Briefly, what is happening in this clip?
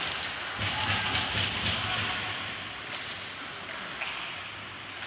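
Ice hockey play echoing in an arena.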